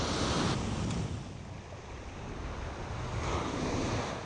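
Ocean surf breaking on the beach close by: a wash of noise that is loudest at the start, eases off, then swells again with another wave about three and a half seconds in.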